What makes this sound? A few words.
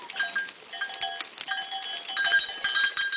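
goat bells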